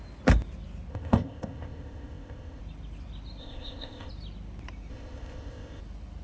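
Heavy thuds of a 2022 Mercedes-Maybach S 580's door and trunk lid shutting: two loud ones a little under a second apart about half a second in, and another near the end, over a steady low rumble.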